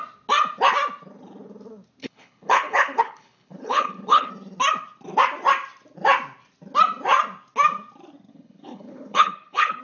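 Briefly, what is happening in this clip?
A chihuahua and a miniature dachshund yapping at a handheld Dustbuster vacuum in rapid runs of barks with short pauses.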